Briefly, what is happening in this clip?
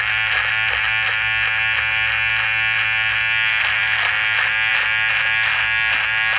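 HTC rechargeable beard trimmer running with a steady buzz as its blades, set short with the adjustable comb, cut through beard stubble on the chin, with a fine crackle of hair being clipped.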